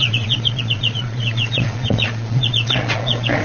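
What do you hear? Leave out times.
Young chicks, about three weeks old, peeping in quick runs of short, high, falling peeps.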